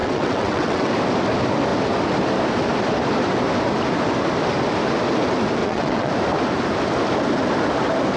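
The fast-flowing Köprülü River rushing: a steady, loud, unbroken rush of water.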